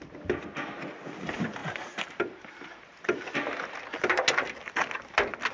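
Irregular clicking knocks and scrapes of a Labrador's claws and paws scrambling across the wing of a light aircraft, coming thickest about two thirds of the way through.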